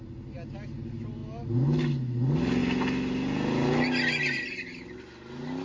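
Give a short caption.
Dodge Charger Scat Pack's V8 revving hard while spinning its rear tyres through a donut.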